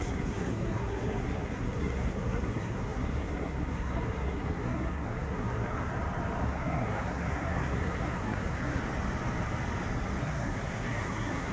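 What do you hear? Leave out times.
Road noise at highway speed heard inside a moving car.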